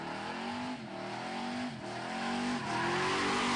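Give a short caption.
Chevrolet ZZ572 big-block V8 in a pickup truck, revved up and down several times.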